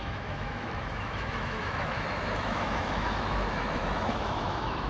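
A car driving past close by, its tyre and engine noise swelling to a peak about four seconds in, then easing off.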